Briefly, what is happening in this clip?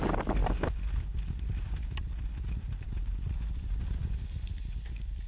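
Wind buffeting the microphone during a hailstorm.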